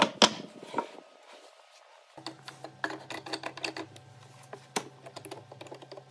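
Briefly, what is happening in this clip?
Wood being handled and worked by hand, with irregular knocks, taps and scraping.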